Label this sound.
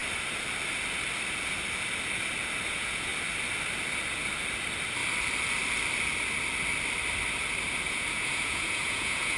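ocean surf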